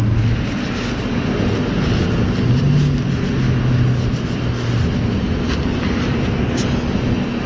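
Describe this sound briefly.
A vehicle engine running steadily, with wind rumbling on the microphone.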